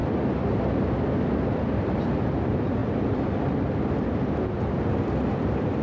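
Steady, loud, low rumbling noise with no voice, even in level throughout.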